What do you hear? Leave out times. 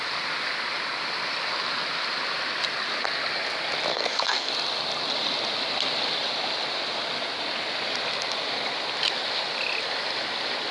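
Fast-flowing muddy river current running along the bank, a steady watery rush. A few brief clicks and knocks sound through it now and then.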